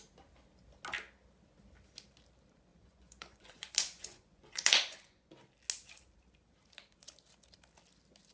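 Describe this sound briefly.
White slime being squeezed, folded and stretched by hand, giving irregular short crackling pops and clicks.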